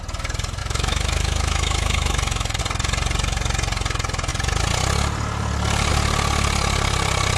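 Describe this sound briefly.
Swaraj 744 FE tractor's diesel engine working hard under load as it drags a stuck loaded trailer free.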